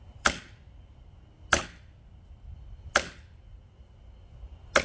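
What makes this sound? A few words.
sledgehammer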